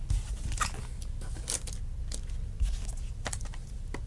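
Trading cards being handled and sorted by hand on a table: scattered light clicks, taps and rustles, over a low steady hum.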